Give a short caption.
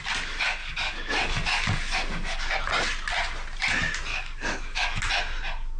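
Papillon dog panting fast and hard with excitement before a walk, with quick taps of its paws on the wooden floor as it bounces on its hind legs.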